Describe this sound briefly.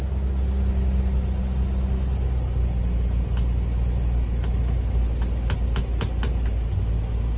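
Vintage Toyota Land Cruiser's engine fast-idling on a cold start, its idle speed stepping down several times as the choke is pushed off.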